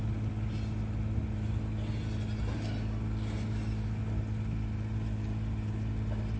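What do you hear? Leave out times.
Palazzani Ragno TSJ23 spider lift's engine running steadily at one speed, a constant low hum.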